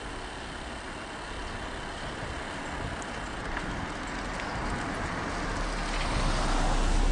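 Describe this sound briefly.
A car driving past close by.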